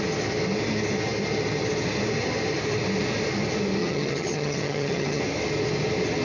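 Tractor engine running steadily under load as it pulls a GPS-controlled land-levelling scraper through loose soil: an even drone with a low hum that wavers in pitch.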